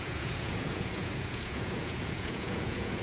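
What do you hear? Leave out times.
Heavy rain beating on the windscreen and roof of a moving vehicle, heard from inside the cab as a steady dense hiss over road noise.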